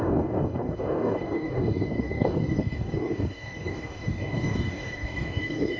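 ÖBB Cityjet electric S-Bahn train rolling into the station with a rumble of wheels on the track. A steady high whine rides over it and falls in pitch near the end as the train slows.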